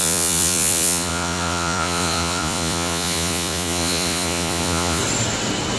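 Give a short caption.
Orbital horizontal wrapping machine running, its ring carrying the film carriage around a steel profile as it wraps: a steady mechanical hum.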